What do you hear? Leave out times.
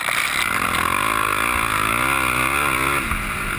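Sport quad's engine revving up and down as it is ridden hard over a dirt track, heard from a camera mounted on the machine, with sharp knocks and rattles as it hits bumps.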